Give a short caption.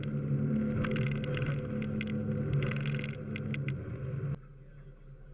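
Aluminium work boat's engine running at speed, a steady drone through choppy water, overlaid with wind and splashing spray crackling on the microphone.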